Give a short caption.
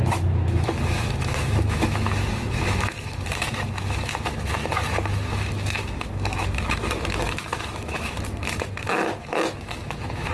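Clear packing tape being pulled off its roll and pressed onto a black plastic-wrapped parcel, with the plastic crinkling and rustling under the hands.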